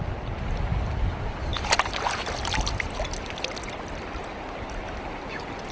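Shallow river running over stones, with a brief flurry of splashing about two seconds in as a brown trout is let go from the hands and kicks away.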